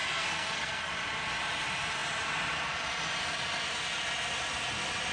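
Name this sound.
jet engine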